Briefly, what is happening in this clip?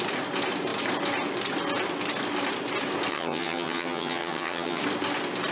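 Fully mechanical butter filling, forming and wrapping machine running: a steady, dense clatter of rapid clicks from its rotary forming table and moving linkages.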